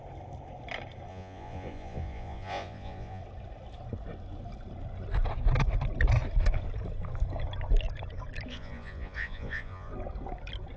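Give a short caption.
Underwater audio through a submerged camera: muffled bubbling and rushing water.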